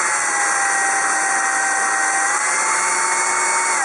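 Power drill motor running at a steady high whine as it spins an arrow nock against hand-held sandpaper, with a sanding hiss underneath. The pitch sags slightly in the middle, then the drill is released and winds down near the end.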